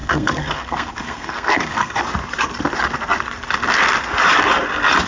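A cardboard box and its paper packing being handled and rummaged through: scattered scrapes, crinkles and clicks, with a longer stretch of rustling about three and a half seconds in.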